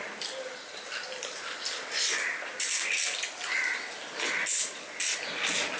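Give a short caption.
Close-miked mouth sounds of a man eating with his fingers: irregular wet smacks and sucking clicks as he licks food off his fingers and chews.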